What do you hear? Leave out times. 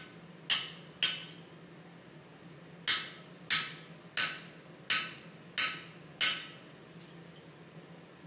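Hand hammer striking a punch held on a glowing steel billet on an anvil, punching the eye of a hammer head.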